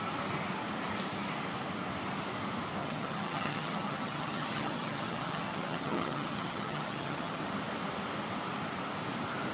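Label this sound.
insect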